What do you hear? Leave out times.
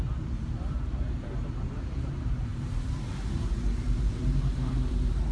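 Car engines running at idle with a low rumble.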